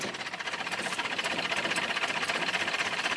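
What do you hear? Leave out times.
An engine running steadily with a fast, even rhythm.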